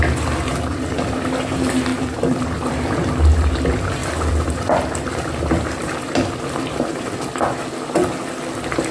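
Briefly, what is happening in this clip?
Thick chicken curry sauce simmering and bubbling in a pot on medium heat while a wooden spoon stirs it.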